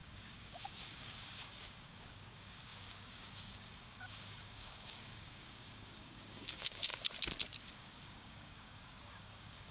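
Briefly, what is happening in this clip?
Steady high-pitched insect chorus over a low rumble.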